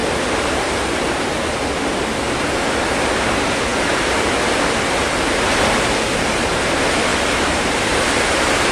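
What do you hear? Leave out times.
Heavy downpour: a loud, steady rush of rain pouring onto the street and roofs.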